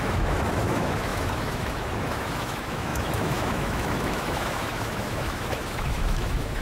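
Wind and ocean surf at the shore: a steady rushing noise, with low wind rumble on the microphone. A steady pitched tone comes in at the very end.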